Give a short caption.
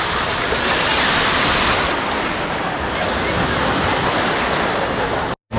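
Surf washing onto a sandy shore, with wind on the microphone.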